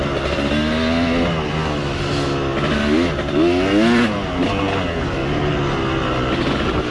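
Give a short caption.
Motorcycle engine revving hard through the gears, its pitch climbing and dropping back over and over as the throttle is opened and closed.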